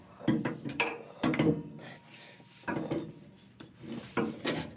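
Knocks and rubbing as the new driveshaft for a 2006 Kia Sorento is handled and lifted into place under the car, in several short bursts about a second or so apart.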